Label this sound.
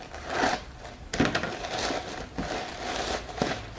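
plastic bag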